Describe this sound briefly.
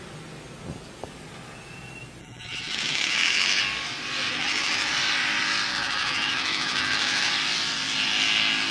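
Sportsman stock car's engine running as the car drives its victory lap.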